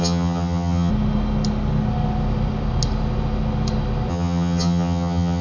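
Computer mouse button clicking: a quick double click near the start, then single clicks about once a second, over a steady low hum.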